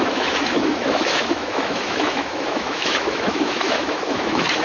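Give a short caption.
Shallow river water rushing over stones, with the repeated splashes of feet wading through it at a walking pace.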